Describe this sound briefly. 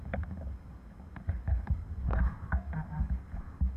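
Irregular knocks, thumps and rattles of a ridden bicycle picked up through its mounted action camera.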